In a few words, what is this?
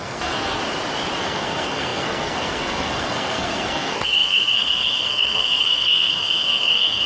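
crickets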